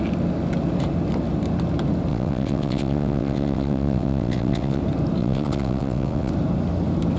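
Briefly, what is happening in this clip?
Cats crunching dry kibble from plastic trays: a scattered run of small sharp clicks and crackles over a steady low rumble.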